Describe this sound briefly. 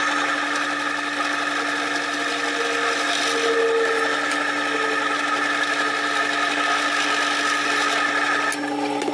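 Steady machine hum in a woodworking shop, with a few faint light clicks.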